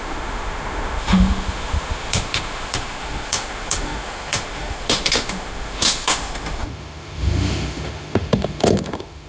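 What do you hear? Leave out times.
Car tyre crushing small objects on asphalt, including wooden clothespins.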